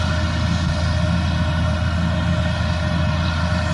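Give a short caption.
Steady drone of a ROPA Tiger 4 self-propelled sugar beet harvester's diesel engine and machinery, running under load while lifting beets.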